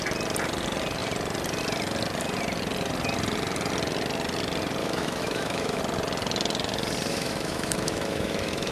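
An engine running steadily at an even pitch, with a few light clicks near the end.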